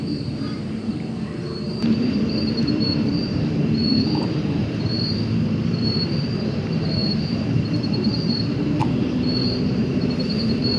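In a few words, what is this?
cricket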